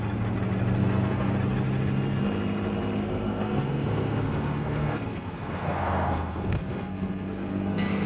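Tanker truck and car engines running hard at speed, with steady droning tones that shift in pitch a few times. A brief rushing burst of noise comes about five and a half seconds in.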